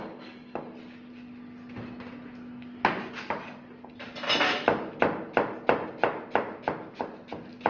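Chef's knife chopping shredded cabbage on a plastic cutting board. A few separate cuts with a steady low hum come first, then from about halfway in an even run of quick knife strokes, about three a second.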